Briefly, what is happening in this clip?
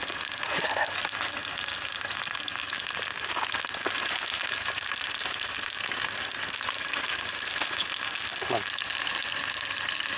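A chicken leg frying in a shallow pan of hot oil, with a steady dense sizzle and crackle that grows slowly louder.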